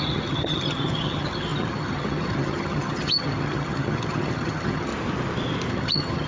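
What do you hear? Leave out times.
Steady light rain pattering, with small woodland birds chirping and twittering at intervals. A handful of sharp single clicks stand out.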